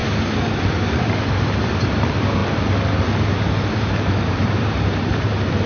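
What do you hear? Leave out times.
Steady city street traffic: vehicle engines and tyre noise with a constant deep engine hum.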